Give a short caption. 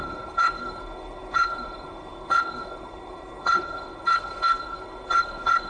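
Creality CP-01's control screen beeping at each button tap, about fifteen short identical beeps at irregular intervals, as the machine is set up for CNC engraving and its Z height is adjusted. Under them runs a steady hum; after the beeps come a brief rustle and a few light clicks.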